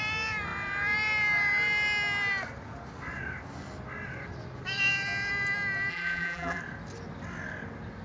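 Sick stray kitten meowing three times: two long drawn-out calls and a shorter one near the end, each dropping in pitch as it ends. The kitten has a cold, and its rescuer says a wheeze could be heard when it breathed and meowed.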